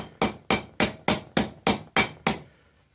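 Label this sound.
hammer on anvil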